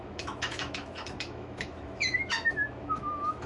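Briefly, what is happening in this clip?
African grey parrot whistling, with scattered sharp clicks.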